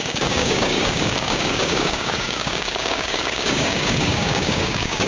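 Firecrackers inside a burning Ravana effigy going off in a dense, continuous crackle of rapid pops.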